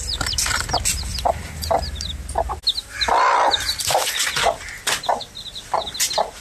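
Desi hen clucking repeatedly while her chicks peep in quick, high, falling cheeps. About three and a half seconds in there is one louder, harsh burst.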